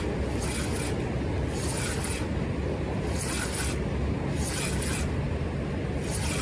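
Spinning reel being cranked in short spurts, a brief burst of reel winding about every second, over a steady low rush of creek water.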